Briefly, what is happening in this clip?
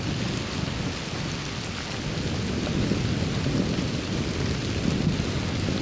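Freezing rain falling steadily on the woods and the tree stand, a continuous hiss with a low rumble under it and a few light ticks.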